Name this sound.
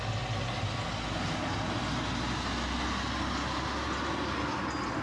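traffic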